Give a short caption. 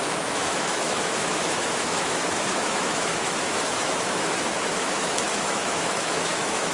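Heavy rain falling steadily on a roof, an even, unbroken hiss with no thunder claps.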